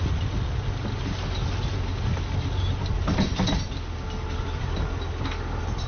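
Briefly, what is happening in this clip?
Jeep Cherokee engine pulling steadily at low speed over a rough woods trail while towing a log arch loaded with a heavy oak log.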